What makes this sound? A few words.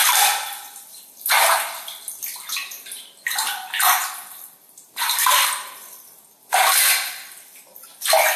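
water splashing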